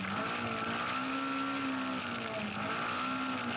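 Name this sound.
car engine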